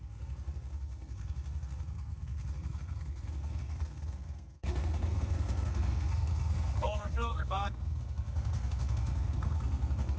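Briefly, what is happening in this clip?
A car engine idling with a deep, steady rumble.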